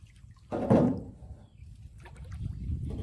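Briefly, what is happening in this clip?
Paddle strokes in pond water as a small boat is paddled along.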